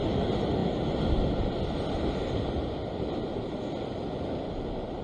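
Ocean surf breaking and washing over a rock ledge: a steady rushing that swells about a second in and then slowly eases.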